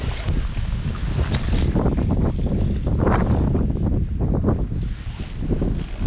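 Wind buffeting the microphone: a steady low rumble, with a few brief clicks from handling in the first half.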